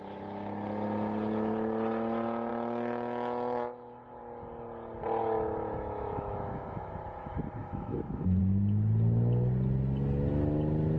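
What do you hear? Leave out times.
Saab 9-3 Turbo X's 2.8-litre turbocharged V6, nearly straight-piped through a Krona downpipe and midpipe, revving hard and accelerating through the gears. The exhaust note climbs in pitch and drops back at each shift, in several joined clips, one recorded inside the car.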